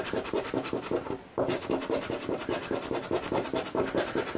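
Scratching off a Rubbelstar scratch-off lottery ticket with the edge of a cardboard strip: rapid, even scraping strokes rubbing away the coating over the prize fields. There is a short break about one and a half seconds in.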